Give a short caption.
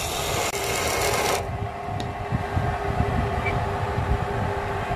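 A hand chisel cutting a mahogany blank spinning on a wood lathe: a continuous rasping scrape of the steel tool on the turning wood.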